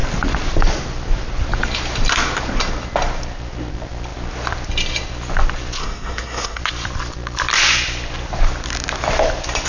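Airsoft replica shots: two sharp cracks, about two and seven and a half seconds in, the second the loudest and echoing in the corridor. Between them come the light footsteps and gear rustle of a player moving through the building.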